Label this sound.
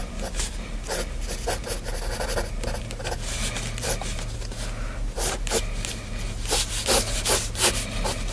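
pencil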